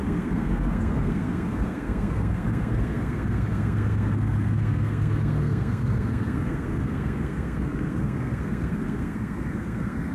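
Outdoor riverbank ambience: a low, steady rumble of wind on the microphone. Under it, a low hum swells for a few seconds around the middle and then fades, like a distant engine passing.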